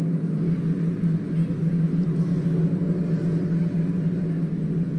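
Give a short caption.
Suspense drum roll: a low, steady rumble at one pitch, held unbroken.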